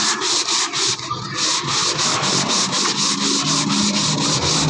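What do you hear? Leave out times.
320-grit wet sandpaper on a flat block, rubbed back and forth over the deck face of a Toyota Corolla cylinder head in quick, even strokes. This is hand-lapping the head's gasket surface flat.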